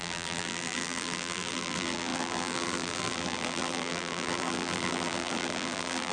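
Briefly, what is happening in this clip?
Several rental go-karts racing round the circuit, their small engines running together and rising and falling in pitch as the karts accelerate and slow through the corners.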